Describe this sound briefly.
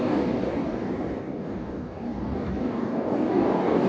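Medusa, a B&M floorless steel roller coaster.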